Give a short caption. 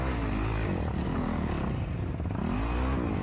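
Yamaha YFZ450R ATV's single-cylinder four-stroke engine running under racing load, its pitch rising and falling again and again as the throttle is worked.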